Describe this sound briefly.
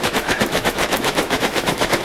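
Ice and rock salt rattling in a cloth-wrapped bag of homemade ice cream as it is shaken hard to freeze the cream.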